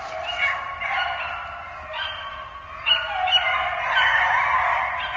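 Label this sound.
hounds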